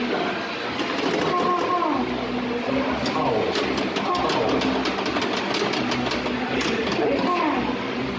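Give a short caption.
Voices talking over bursts of sharp clicks and knocks from a Williams FunHouse pinball machine.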